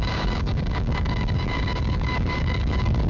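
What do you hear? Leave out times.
UH-60 Black Hawk helicopter in flight, heard from the cabin with the side door open: a loud, steady rumble of rotors and engines with a constant high whine over it.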